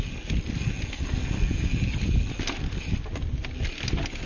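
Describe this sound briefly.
Mountain bike riding over a dry dirt trail: steady wind buffeting the handlebar-mounted camera's microphone, with tyre rolling noise and frequent clicks and rattles from the bike over bumps.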